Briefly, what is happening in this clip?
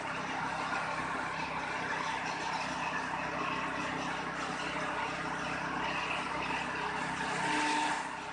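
Straw chopper running steadily, its motor humming under the rushing noise of its blades shredding dry rice straw. The chopping noise swells loudly a few times as armfuls of straw are pushed in.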